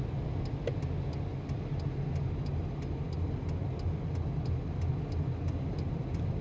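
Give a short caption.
A car driving on city roads.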